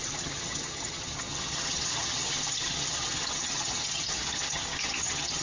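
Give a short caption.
Breaded chicken pieces deep-frying in hot oil: a steady sizzle with scattered crackles and pops.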